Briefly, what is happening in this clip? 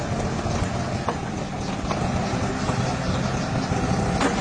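Mobile crane's diesel engine running steadily while hoisting, with a few sharp metallic clanks.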